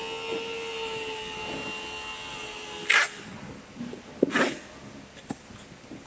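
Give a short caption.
Packing tape being pulled off a hand-held tape gun to seal a cardboard carton.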